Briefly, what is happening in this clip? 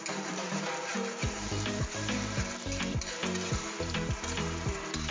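Sliced onion and garlic sizzling in oil in a steel wok, stirred with a metal spatula that scrapes across the pan again and again.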